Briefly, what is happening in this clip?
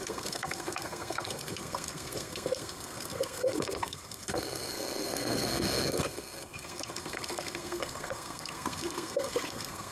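Underwater sound picked up by a submerged camera: scattered sharp clicks and crackles over a low wash of water noise.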